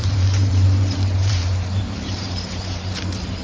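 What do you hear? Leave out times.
Soft rustling of weeds and grass as a cat on a leash pokes through the undergrowth, over a steady low hum.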